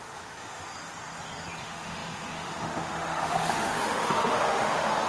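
A 1938 Farmall F-14 tractor's four-cylinder engine running steadily, growing louder from about halfway through.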